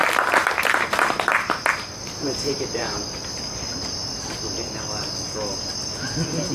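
Audience applause that stops about one and a half seconds in, leaving a steady high chirring of night insects with faint voices underneath.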